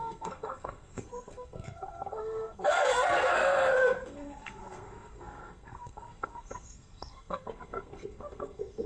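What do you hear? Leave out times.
Rhode Island Red roosters crowing.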